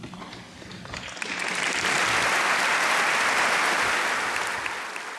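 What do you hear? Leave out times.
Audience applauding.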